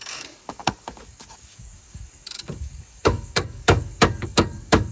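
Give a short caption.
Rubber mallet striking the handle of a wrench over and over to break loose the 17 mm rear brake caliper bracket bolt.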